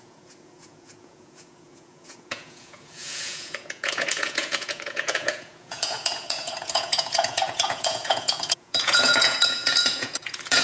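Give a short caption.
Iced tea being made in a tall drinking glass: ice cubes clinking against the glass, water poured over the ice.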